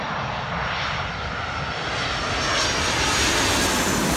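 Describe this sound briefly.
Airbus A330 Voyager's two Rolls-Royce Trent 700 turbofan engines on landing approach. The jet engines grow steadily louder as the aircraft comes in low overhead.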